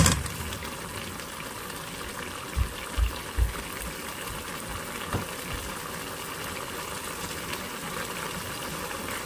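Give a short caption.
Pork kaldereta stew simmering in a nonstick pan, a steady low bubbling.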